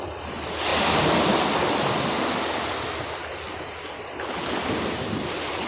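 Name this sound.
ocean waves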